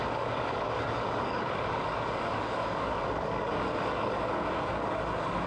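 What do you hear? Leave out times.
Erickson S-64 Air-Crane helicopter hovering low over water, its twin turbine engines and main rotor running steadily with a faint high turbine whine, while it draws water into its tank through its snorkel.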